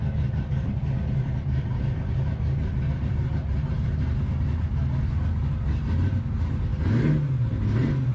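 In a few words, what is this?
car engine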